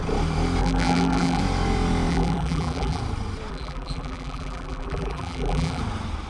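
Motorcycle engine pulling away, rising in pitch over the first second or so and then dropping back about two to three seconds in, before running on steadily with wind noise.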